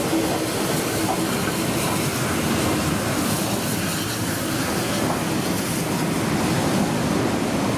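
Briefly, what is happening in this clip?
Bulleid Battle of Britain class steam locomotive 34052 Lord Dowding and its train rolling slowly past, a steady rumble of wheels on rail with hiss.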